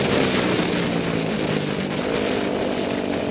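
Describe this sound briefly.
Dirt bike engine heard from the rider's own machine, its revs climbing and dropping again and again along a dirt trail.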